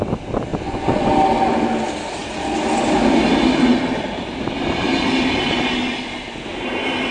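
Renfe series 470 electric multiple unit passing close by: sharp wheel clicks over the rail joints as it arrives, then a loud rumble with a humming tone that rises and falls in waves as the cars go by.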